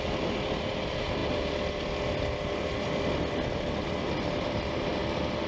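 Minibike's small engine running at a steady pitch while cruising along a road, with a constant low rumble underneath.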